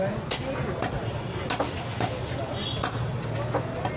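Heavy butcher's cleaver chopping goat meat on a wooden chopping block: six sharp chops at uneven gaps of roughly half a second to a second.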